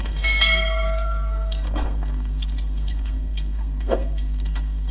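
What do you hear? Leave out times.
Close-up chewing and biting of rice and mutton curry eaten by hand, many small wet mouth clicks and smacks, over a steady low electrical hum.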